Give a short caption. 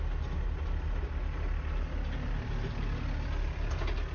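Small diesel excavator running while it is driven, its travel alarm beeping in a steady run over the engine.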